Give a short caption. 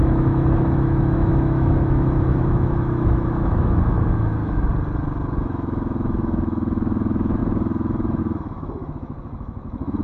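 1993 Suzuki DR650's single-cylinder four-stroke engine running on the move, its pitch rising and falling with the throttle.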